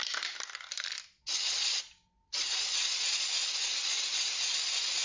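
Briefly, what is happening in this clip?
Aerosol spray paint can.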